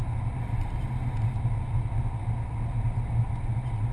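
Car driving steadily on a paved road, heard from inside the cabin: a constant low rumble of engine and tyre noise.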